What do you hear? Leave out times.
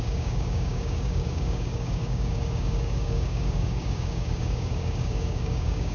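Steady diesel engine drone and road noise inside a tractor-trailer's cab while driving on a wet highway, with a faint steady hum above the rumble.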